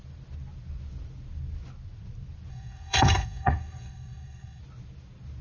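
Two short clinks of kitchenware knocking together, about half a second apart, the first louder with a brief ring.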